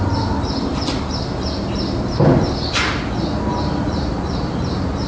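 A bird chirping over and over, about two or three chirps a second, with a single sharp knock about halfway through and a short hiss just after it.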